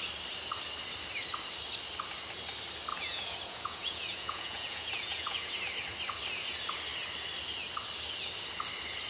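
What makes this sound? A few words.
crickets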